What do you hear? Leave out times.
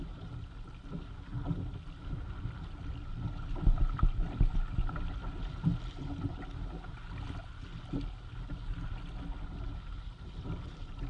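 Water rushing and splashing along the hull and amas of a Hobie Tandem Island sailing kayak moving under sail through choppy water.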